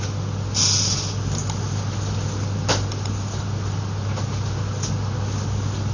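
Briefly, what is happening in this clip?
A steady low hum with scattered sharp clicks and taps.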